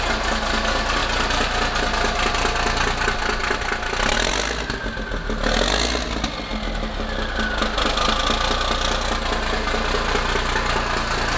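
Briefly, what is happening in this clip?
International 9370 semi truck's diesel engine running with no mufflers, exhausting straight out the sides, at its first start after restoration. It runs steadily.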